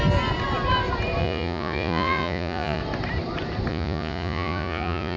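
Many overlapping high-pitched voices of young spectators calling out and chattering at once, with no clear words.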